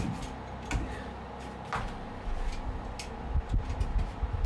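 Irregular light clicks and taps with low bumps: hands handling and opening a cardboard shipping box.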